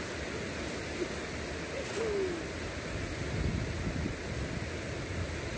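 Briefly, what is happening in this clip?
Fast river water rushing over a low concrete weir, a steady noise with wind buffeting the microphone.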